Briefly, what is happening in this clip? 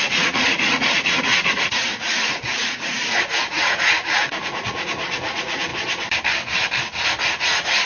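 Hand sanding of hardwood sledge rails with coarse P60 sandpaper on a sanding block: fast back-and-forth rasping strokes, pausing briefly a couple of times.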